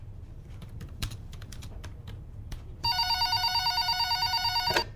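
Electric doorbell ringing for about two seconds with a fast fluttering trill, starting about two and a half seconds in and cutting off sharply, after a few faint clicks.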